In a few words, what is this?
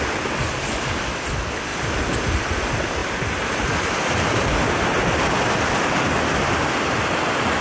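ocean waves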